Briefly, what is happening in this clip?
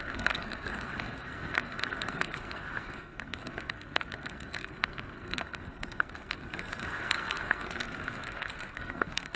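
Heavy rain: raindrops ticking irregularly against the action camera's waterproof housing, over the steady wind and road noise of a motorcycle riding on a wet road.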